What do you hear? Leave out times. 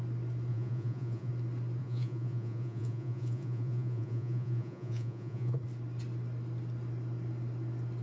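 A loud, steady low hum runs throughout. Under it are faint soft squishing sounds and small clicks as a pomelo's pith and segments are pulled apart by hand.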